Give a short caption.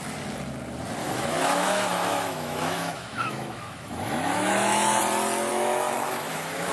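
Supercharged small-block Chevy V8 of a drag truck, revved up and down a few times.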